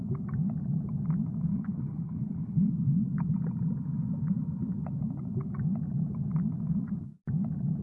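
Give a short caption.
Aquarium underwater ambience: a steady low rumble with bubbling and scattered light clicks.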